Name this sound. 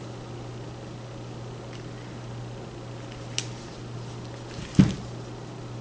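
canvas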